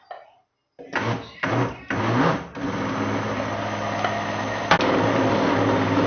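Electric kitchen blender pulsed in several short bursts, then run steadily with a motor hum, mixing a thick corn cake batter. A sharp click about four and a half seconds in.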